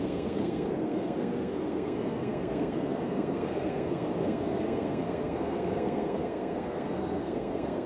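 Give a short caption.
R68A subway train starting to pull out of the station: short wheel squeals over a low rumble.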